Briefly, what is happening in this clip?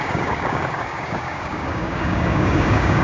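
Modern low-floor electric tram passing close by on the rails.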